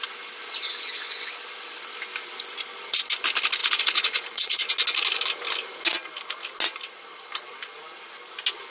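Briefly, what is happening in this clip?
Metal spatula stirring chicken and carrots in an aluminium wok.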